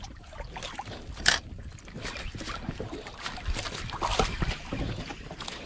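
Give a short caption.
Water slapping and splashing against the hull of a small drifting outrigger boat.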